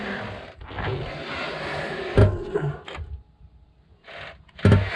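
Yanmar GM10 single-cylinder marine diesel being turned over with its hand crank while its pulled injector fires into a container: a mechanical scraping rattle with one sharp knock about two and a half seconds in, then a short lull before it picks up again. The injector is being checked for hard starting, and it seems to squirt rather than atomise.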